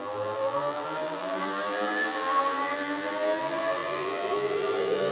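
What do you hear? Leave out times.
Rug-washing centrifuge spinning up from a start.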